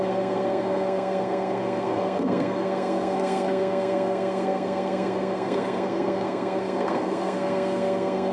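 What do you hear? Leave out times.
Stick (arc) welding on steel: the electrode arc crackles and sizzles steadily while a bead is run.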